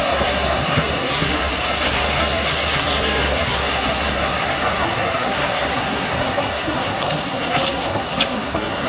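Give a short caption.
Caterpillar hydraulic excavator's diesel engine running under load as it digs and loads dirt.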